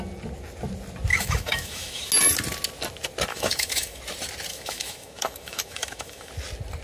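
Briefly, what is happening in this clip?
Steel four-way lug wrench clinking and knocking on a car wheel's lug nuts as they are loosened: a string of sharp metallic clinks and knocks with short pauses between them.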